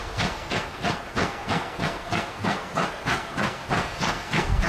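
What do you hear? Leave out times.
GWR Hall class two-cylinder 4-6-0 steam locomotive pulling away with a train, its chimney exhaust beats sharp and regular, quickening slightly and growing louder as it nears, with echoes off the surroundings.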